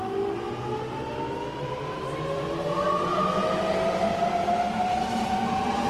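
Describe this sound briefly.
Millennium electric multiple-unit train (M22+M33) pulling away and accelerating: its traction motors give a whine of several tones rising steadily in pitch over the rumble of wheels on rail.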